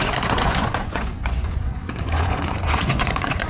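Hard plastic wheels of a child's pink trolley backpack rattling over paving as it is pulled along, a dense run of rapid clicks that eases off for a moment in the middle.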